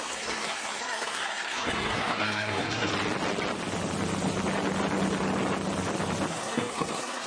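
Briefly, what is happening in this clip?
DJI Mavic 2 Zoom quadcopter's motors and propellers whirring just above the microphone, with wind rushing over it.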